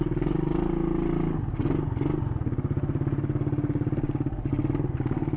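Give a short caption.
Motorcycle engine running close up, mostly at a steady idle-like pace.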